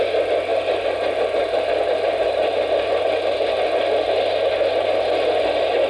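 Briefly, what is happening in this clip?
8mm film projector running: a steady, fast mechanical clatter over a low steady hum.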